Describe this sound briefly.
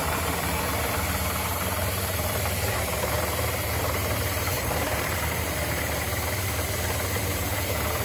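Borewell drilling rig running steadily: engine noise with a knocking, over a broad hiss of air and water blowing out of the borehole as the bore yields water.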